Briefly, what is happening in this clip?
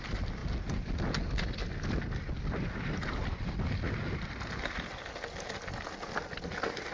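Mountain bike descending a rocky dirt trail heard from a rider-mounted action camera: wind buffeting the microphone over the rumble of the tyres on loose stone, with frequent clicks and knocks from the bike rattling over rocks.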